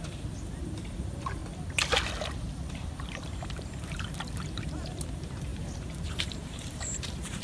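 A hooked climbing perch splashing as it is jerked up out of pond water about one and a half seconds in, followed by small scattered splashes and drips as it swings on the line.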